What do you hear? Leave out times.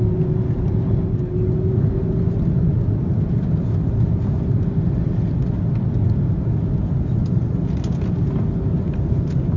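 Cabin noise of an Airbus A330-300 on final approach and landing, heard inside the cabin: a steady low rumble of engines and airflow.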